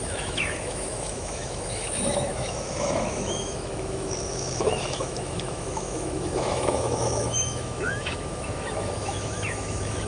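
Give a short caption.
Waterhole ambience of many short bird chirps and whistles, some sweeping up or down in pitch, over a steady low hum and high hiss.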